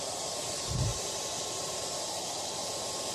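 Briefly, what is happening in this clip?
Hair dryer blowing steadily, an even rush of air with a faint steady whine. A few brief low bumps come through.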